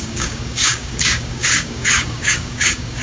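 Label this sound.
razor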